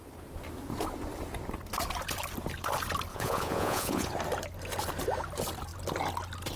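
Water splashing and sloshing in an ice-fishing hole as a hooked lake trout is brought up through it by hand, in irregular splashes and drips starting about a second in.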